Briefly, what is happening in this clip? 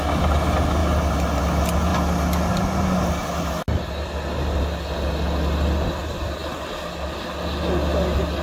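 Heavy diesel engines of earthmoving machinery, bulldozers and dump trucks, running steadily.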